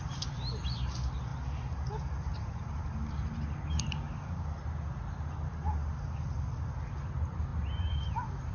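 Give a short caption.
Outdoor background: a steady low rumble with occasional faint bird chirps and a few light clicks.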